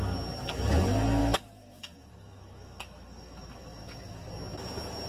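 Car engine running low as the tyre rolls onto a plastic bottle, the pitch rising briefly before a single sharp crack about one and a half seconds in, where the rumble cuts off. After that only a quiet hiss with two faint ticks about a second apart.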